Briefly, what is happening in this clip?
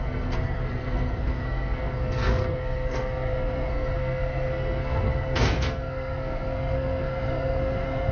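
Running noise of an electric commuter train heard from inside the car: a steady rumble of wheels on rails, with a whine that rises slowly in pitch. Two short sharp clicks come in the later part.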